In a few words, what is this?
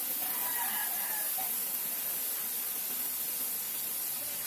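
smoke grenade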